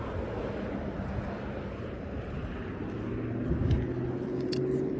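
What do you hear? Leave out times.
Road traffic passing on a multi-lane road: a steady rush of tyres and engines.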